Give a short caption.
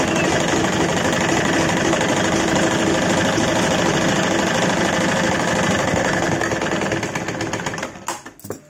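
Domestic sewing machine running steadily as it stitches a blouse seam.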